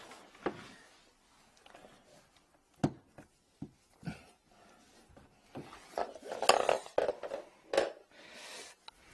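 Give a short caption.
Irregular knocks, clunks and rubbing from handling work under a sink: plastic drain fittings and a flexible drain-cleaning cable being moved about.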